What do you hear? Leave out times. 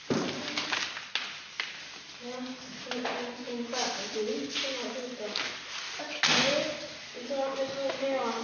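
Voices talking quietly, broken by scattered knocks and thumps from cutting up a carcass on a work surface.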